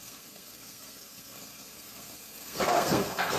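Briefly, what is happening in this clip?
Rummaging through a low kitchen cupboard.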